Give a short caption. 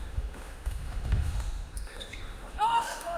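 A table tennis ball clicking off paddles and bouncing on the table during rallies and between points, with low thuds mixed in.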